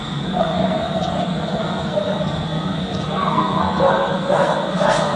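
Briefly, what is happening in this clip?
Canines howling and yipping, several wavering calls that slide up and down in pitch.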